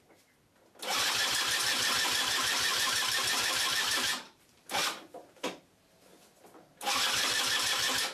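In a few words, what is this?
scooter engine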